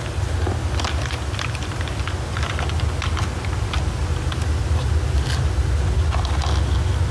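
Scattered small clicks and taps of hard plastic toy truck and trailer parts being handled and fitted together, over a steady low hum.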